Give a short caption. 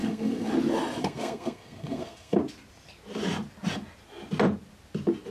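Small hand plane pushed along the edge of a wooden board in repeated short strokes, its blade scraping and shaving the wood, with a few sharp knocks in between.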